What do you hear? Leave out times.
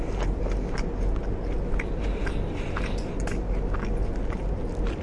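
Close-miked biting and chewing of a toasted sandwich, with crisp crunches and many small, sharp mouth clicks scattered throughout, over a steady low hum.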